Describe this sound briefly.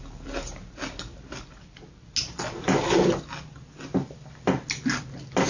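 Chewing a crunchy pickle slice: a close run of small, crisp crunches.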